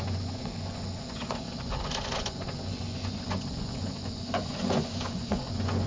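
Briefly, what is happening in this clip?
Steady low rumble and hiss of a cable car gondola cabin travelling along its cable, with scattered light clicks and creaks.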